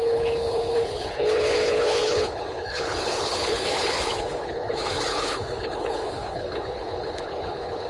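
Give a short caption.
Remote-control Huina wheel loader working a gravel pile: its small electric motors whine in short bursts, some buzzing and some smooth, as the arm and bucket move. Gravel scrapes and clatters against the bucket several times.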